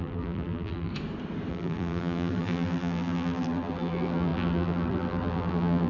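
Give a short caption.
A steady motor hum under a rushing noise, growing slowly louder, with a few light clicks.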